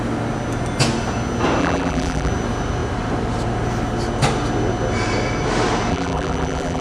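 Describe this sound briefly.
Okuma & Howa Millac 438V CNC vertical machining center running with a steady hum and several held tones.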